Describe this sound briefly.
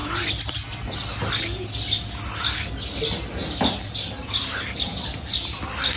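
Birds chirping.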